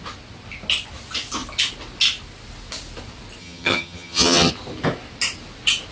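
Eating at a table: metal chopsticks and spoons clicking and scraping against a metal pot and bowls, with chewing sounds in between. A longer, louder noise comes about four and a half seconds in.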